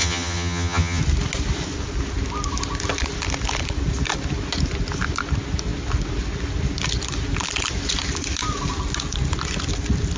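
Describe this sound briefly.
Clear packing tape being pulled off its roll and wrapped round a PVC pipe joint: crackling and sharp clicks.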